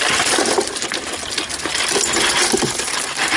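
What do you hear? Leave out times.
Lumps of fire-opal-bearing rock poured out of a bucket onto a wire-mesh screen.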